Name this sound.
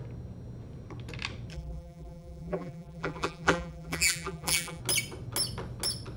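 screwdriver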